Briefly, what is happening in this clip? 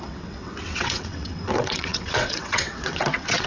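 Hands pressing and squeezing clear slime.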